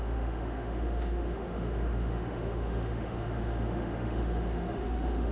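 Steady low hum and rumble of a hotel room's air-conditioning unit fan running, with a faint click about a second in.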